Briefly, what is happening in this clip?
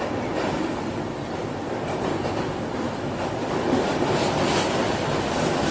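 Passenger trains running over a steel truss bridge, one passing close alongside on the next track: a loud, steady rumble and clatter of wheels on rails, with sharp clicks now and then.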